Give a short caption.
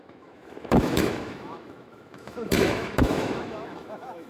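Fireworks going off.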